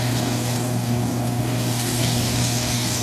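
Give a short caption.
Smoked pork chop sizzling in oil in a frying pan as it is turned with tongs.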